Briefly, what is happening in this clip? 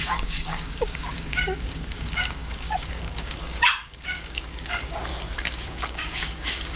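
Three-week-old Shetland sheepdog puppies eating soft food from a plate: wet lapping and smacking clicks, mixed with frequent short, high squeaks and whimpers.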